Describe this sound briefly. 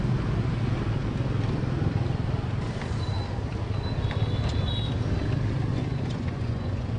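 Steady street traffic, mostly passing motorbike engines.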